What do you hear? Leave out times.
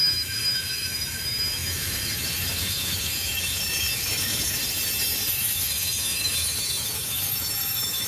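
Double-stack intermodal freight train's container well cars rolling past with a low rumble, the wheels squealing in several steady high-pitched tones.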